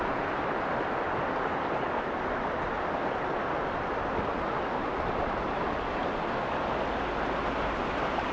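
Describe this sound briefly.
Stream water rushing over rocks in a small cascade: a steady, even rush that starts and stops abruptly.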